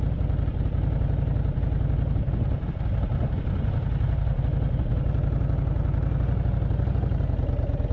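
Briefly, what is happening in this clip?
Cruiser motorcycle engine idling steadily, picked up by a helmet-mounted action camera.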